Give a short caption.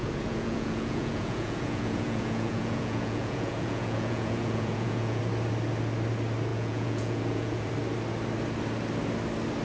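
Steady hum of an R160B subway car's air conditioning and on-board equipment, several low tones fading in and out.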